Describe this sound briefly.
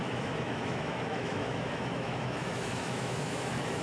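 Steady loud roar of gas torch flames and furnace burners in a glassblowing hot shop.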